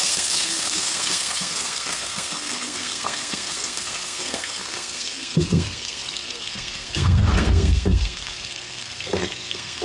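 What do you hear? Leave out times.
Zucchini, carrots and mushrooms sizzling steadily in a pan.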